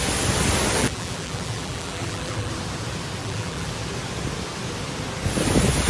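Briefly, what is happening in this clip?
Typhoon wind and heavy rain: a steady rush of noise with gusts buffeting the microphone.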